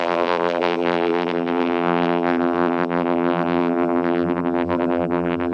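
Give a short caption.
Gloster Meteor T.7's twin Rolls-Royce Derwent turbojets at takeoff power as the jet lifts off and climbs away: a loud, steady roar whose high hiss fades, leaving a deeper roar as it draws away.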